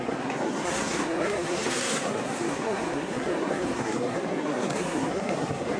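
Wind buffeting the microphone and water rushing and slapping along a moving boat's hull in choppy water, with a few brief hissing splashes of spray.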